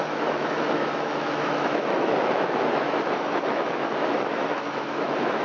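A paramotor's engine and propeller running steadily in flight, a constant drone under wind rushing over the microphone.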